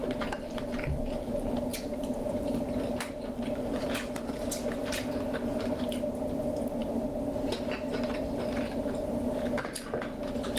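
Cracking and picking at king crab claw shells while eating: scattered sharp clicks and taps of shell and utensils against dishes, over a steady hum.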